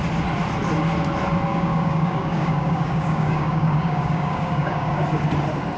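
MTR K-Train electric multiple unit running along the line, heard from inside the passenger car. A steady rumble of the running gear carries a low hum and a faint higher tone.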